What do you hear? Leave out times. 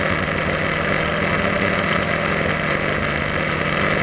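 Blade 350 QX3 quadcopter's brushless motors and propellers buzzing steadily in flight.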